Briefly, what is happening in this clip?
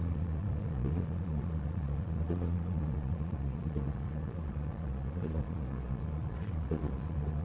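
Interior running noise of a Fukui Railway F1000 low-floor tram travelling at speed: a steady low rumble of wheels on rail, with occasional faint knocks.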